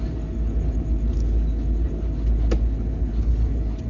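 Car driving slowly, heard from inside the cabin: a steady low engine and tyre rumble, with a couple of short sharp clicks in the second half.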